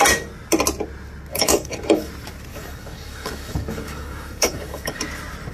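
Adjustable wrench clinking metal on metal against the centre bolt of a washing machine's direct-drive motor rotor as the bolt is worked loose: about five sharp clicks, the loudest just after the start and the last one near five seconds in.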